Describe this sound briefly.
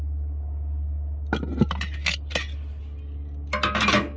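Sharp metal clinks against a cast-iron Dutch oven and its lid, which is heaped with hot coals.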